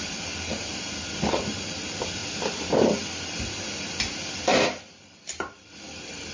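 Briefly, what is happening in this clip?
Cleaver chopping corn cobs into chunks on a round chopping block.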